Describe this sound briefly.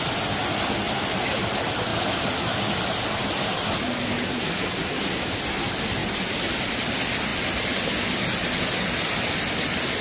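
Steady rushing of water flowing into an elephant pool, an even hiss that does not change.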